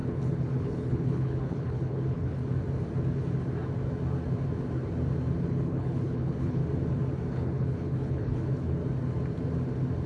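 ATR 72-600's Pratt & Whitney PW127 turboprop engines running at ground idle, heard inside the cabin as a steady low propeller drone.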